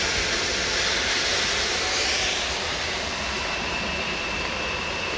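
Steady rushing noise, swelling slightly about two seconds in, with a faint high steady whine joining a little past halfway.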